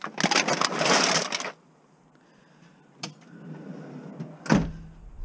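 Clear plastic bag full of empty aluminium drink cans rustling and clattering as it is handled for about two seconds, then quieter. There is a single click, and a sharp thump about four and a half seconds in.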